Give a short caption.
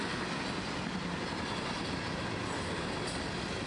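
Freight cars of a CSX train rolling past at close range, a loud, steady rumble of wheels on rail with brief high screeching at times.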